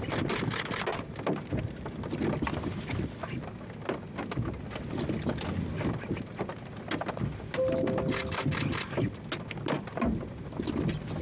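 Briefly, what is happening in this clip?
Gusty wind rushing against the car, with raindrops striking the glass and body in irregular sharp taps.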